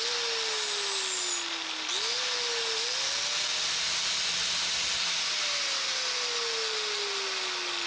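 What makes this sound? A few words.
angle grinder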